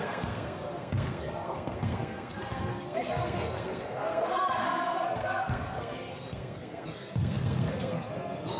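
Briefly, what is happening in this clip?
Basketball being dribbled on a hardwood court in a large echoing hall, with scattered shouts and chatter from players and spectators.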